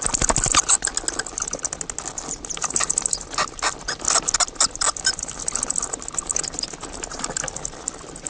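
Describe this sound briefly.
Bats chittering.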